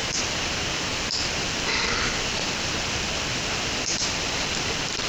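A handful of faint single computer mouse clicks, spread apart, over near-silent room tone.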